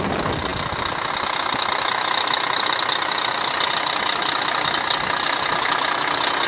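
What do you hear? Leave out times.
2004 Volvo VNL semi truck's diesel engine idling steadily, heard close to the open engine bay.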